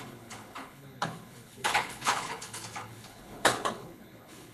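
A handful of sharp wooden clacks of carrom striker and coins on wooden carrom boards, with a quick cluster about two seconds in and the loudest clack near the end.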